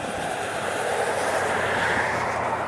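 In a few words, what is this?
jet airliner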